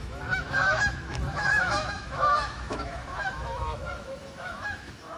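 A flock of Canada geese flying over, honking repeatedly with many overlapping calls, the calls growing fainter near the end.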